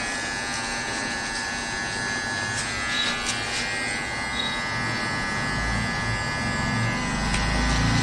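Electric hair clipper running with a steady buzz while cutting hair, a low rumble growing louder toward the end as it works against the head.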